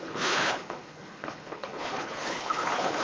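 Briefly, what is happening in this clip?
Clinks and clatters like dishes and utensils being handled.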